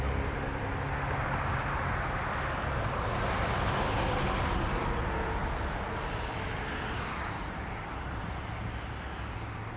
Colorado Springs, CO, USA - Under Snow: I-25 Pedestrian Bridge
Recorded with a pair of DPA 4060s and a Marantz PMD661.